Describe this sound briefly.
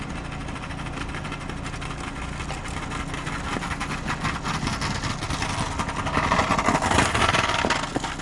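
A vehicle engine idling steadily.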